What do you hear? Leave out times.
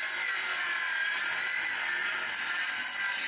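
Wood being sawn: a steady, loud rasping.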